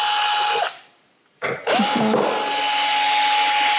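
Cordless drill-driver running to back out the screws of a small flat metal connector. A steady motor whine stops about a second in, and after a short pause the motor spins up again and runs steadily on.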